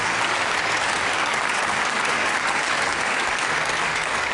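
Audience applauding: many hands clapping together in a dense, steady ovation.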